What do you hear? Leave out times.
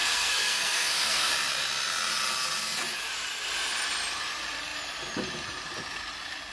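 Electric angle grinder with a cutting disc slicing through a steel sheet-metal panel: a loud, harsh grinding hiss in three long stretches, each ending with the motor's whine falling away as the disc eases off the cut.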